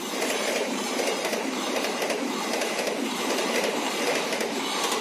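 Argo Sindoro passenger train's coaches passing close by at speed: a loud, steady noise of steel wheels on the rails, easing a little near the end as the last coach goes by.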